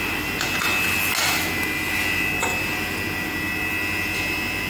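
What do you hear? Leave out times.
About five small, sharp clicks and knocks of lab glassware being handled (a flask and petri dishes).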